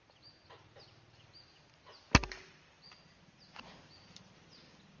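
A Sharp Tiger pump-up pneumatic air rifle fires a single sharp shot about two seconds in. Faint short bird chirps repeat in the background.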